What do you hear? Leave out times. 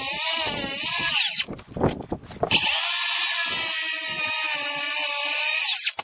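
Angle grinder with a diamond blade cutting cultured stone.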